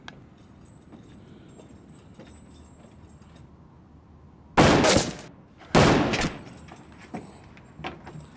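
Two loud bangs a little over a second apart, each dying away quickly, followed by a run of lighter knocks and clatter.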